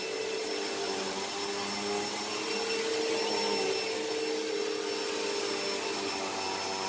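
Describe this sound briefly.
Hoover Elite Rewind upright vacuum cleaner running steadily, a motor whine over a rushing hiss, as it vacuums.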